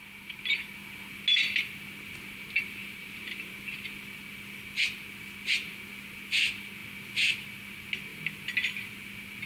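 Recorded coupling sound of an ÖBB 1010 electric locomotive, played by a ZIMO MS500 sound decoder through a tiny speaker in an N-scale model: a dozen or so sharp metallic clanks and clinks, the loudest about one and a half seconds in, over a steady hum.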